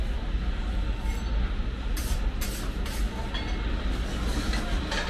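Steady low rumble of a pizzeria's oven area, with a few short metallic clicks as a long metal turning peel is worked inside a wood-fired pizza oven.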